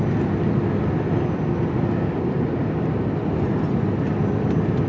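Steady drone of a container lorry's diesel engine and road noise, heard from inside the cab while driving.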